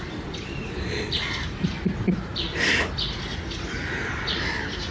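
Birds chirping and calling in the background, with three short low thumps a little over one and a half seconds in.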